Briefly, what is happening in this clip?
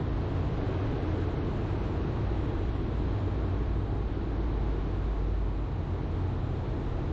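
Honda X-ADV being ridden at a steady speed: a constant low rumble of engine and road noise, with a faint engine note that wavers a little in pitch.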